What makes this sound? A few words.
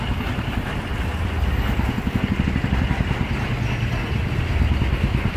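truck engine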